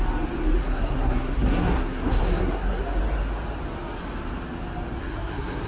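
Hong Kong double-decker electric tram running on its rails, heard from aboard: a steady low rumble with a couple of short clatters about two seconds in, after which it runs quieter.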